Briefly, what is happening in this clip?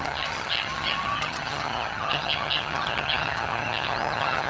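Birds chirping and calling: a scatter of short, high chirps over a faint steady low hum.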